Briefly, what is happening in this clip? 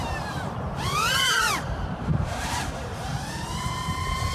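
Small four-inch FPV racing quadcopter's motors whining, the pitch rising and falling with the throttle as it flies around, with louder swells as it passes close.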